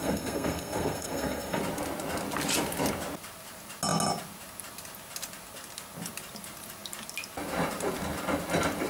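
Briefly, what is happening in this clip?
Kitchenware handling while sauce ingredients go into a stainless steel pot.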